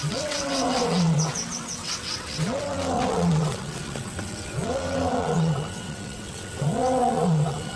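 Male lion roaring: four long calls about two seconds apart, each rising then falling in pitch. This is a territorial roar, a clear message that he is the ruler of this area.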